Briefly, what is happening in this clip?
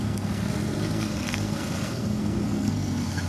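Engine of a modified Suzuki off-road jeep, under load as it climbs a steep dirt slope. It runs steadily at low revs.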